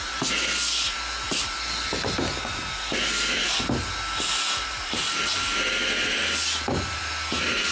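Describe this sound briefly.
Xiaomi Mi Vacuum Cleaner Mini handheld vacuum running with a steady high whine and a hiss of air as its nozzle sucks onto a cardboard box to lift it. A few sharp knocks come as the box bumps against the nozzle and the table.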